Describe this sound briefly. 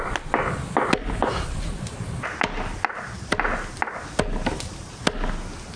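Knife chopping raw lamb into chunks on a wooden board.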